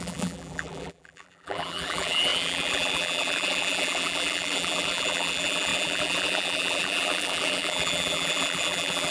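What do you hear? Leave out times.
Electric hand mixer with its beaters whipping a mixture in a glass bowl.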